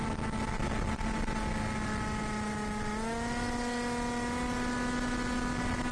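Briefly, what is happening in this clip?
AXN Floater RC plane's electric motor and propeller droning at a steady pitch over rushing wind noise, heard from on board.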